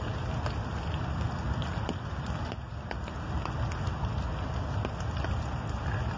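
Light rain falling, a steady hiss with about five sharp taps scattered through the middle of it.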